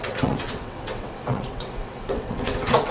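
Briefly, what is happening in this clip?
Tongue-and-groove pliers gripping and turning the brass stems of an old three-handle tub and shower valve to unscrew them: bursts of metal clicking and scraping.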